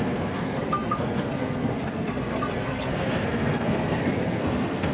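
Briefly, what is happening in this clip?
Many ice balls knocking and grinding against one another as the shallow waves move them, a dense continuous clatter of small clicks, with wind on the microphone.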